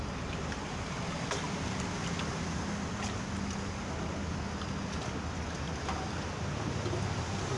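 A low, steady motor drone from a passing boat's engine, over a bed of wind and surf noise, with a few faint clicks.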